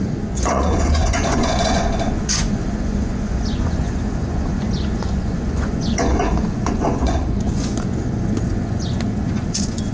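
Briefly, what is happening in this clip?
Coke forge with its air blower running as a steady low hum.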